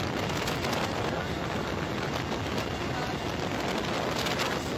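Loud wind buffeting the microphone: a steady rushing noise with quick, irregular thumps.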